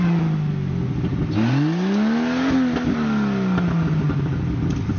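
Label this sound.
car engine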